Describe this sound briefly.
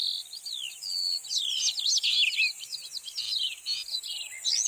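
Songbirds singing over one another in a dense chorus.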